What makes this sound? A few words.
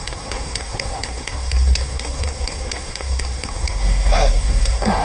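mouse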